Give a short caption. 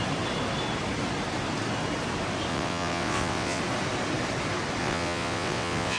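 Steady, even rushing noise of street ambience at a food stall.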